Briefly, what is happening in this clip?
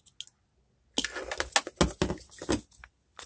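Hands handling multimeter test leads and a small plastic switch: scattered light clicks, taps and rustles.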